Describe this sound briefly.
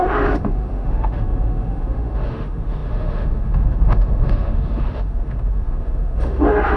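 Inside a car on a wet road: steady low engine and tyre rumble.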